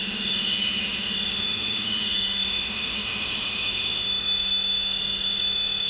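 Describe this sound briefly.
Mori Seiki MT-1500SZ CNC turn-mill center running under power with a steady low hum and a high motor whine.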